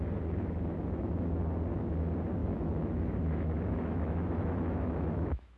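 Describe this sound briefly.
Radial piston engines of Curtiss P-36 pursuit planes running, a dense, steady rumble with a low hum underneath.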